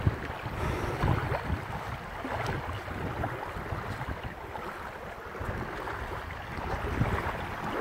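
Small waves washing onto a sandy shore with wind on the microphone: a steady rushing noise that swells and eases gently.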